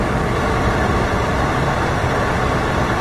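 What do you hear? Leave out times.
Car engine and road noise heard inside the cabin of a moving car, steady throughout.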